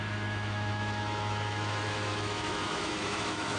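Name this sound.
jet ski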